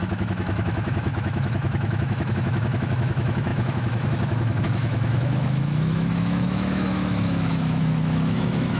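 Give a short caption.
Several ATV (quad bike) engines running on a dirt trail, their pitch rising and falling as the riders throttle up and ease off.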